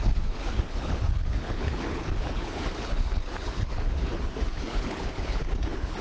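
Strong wind blowing over the microphone: a steady, loud rumble and hiss.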